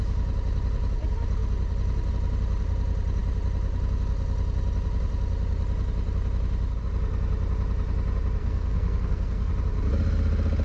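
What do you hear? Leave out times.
Honda Africa Twin CRF1100L's parallel-twin engine running as the motorcycle rides along a wet road, under a heavy low rumble of wind on the microphone and tyre hiss.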